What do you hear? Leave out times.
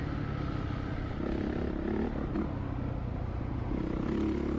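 Honda CRF450R's single-cylinder four-stroke engine being ridden hard, revving up and down again and again as the throttle opens and closes, with steadier stretches in between.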